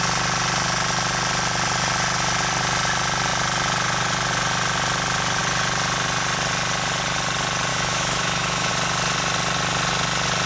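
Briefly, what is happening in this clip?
Rotakt walk-behind rotary tiller running steadily under load as its tines work through garden soil.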